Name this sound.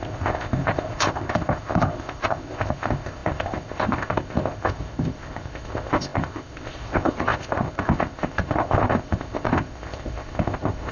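dripping water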